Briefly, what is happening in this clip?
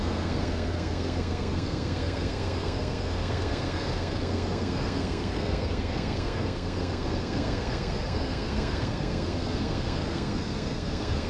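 TVS Apache RTR 200 4V's single-cylinder engine running at a steady highway cruise, mixed with heavy wind rush on the helmet-mounted microphone. The sound stays even throughout, with no revving or gear changes.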